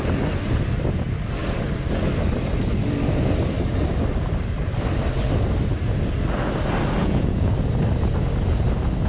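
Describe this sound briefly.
Off-road motorbike running along a rough dirt track, its engine mixed with heavy wind buffeting on the microphone and frequent knocks from the bike going over bumps.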